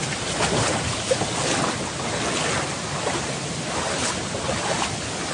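Shallow creek water rushing over a rock bed close to the microphone, rising in several irregular louder swells of splashing.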